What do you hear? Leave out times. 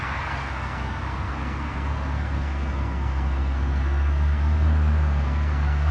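Classic sports cars driving past one after another: engine notes and tyre noise, changing abruptly several times between passes.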